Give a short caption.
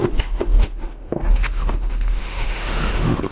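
Close-miked crunching of shaved ice being bitten and chewed, in rapid crackling bursts with short pauses between bites.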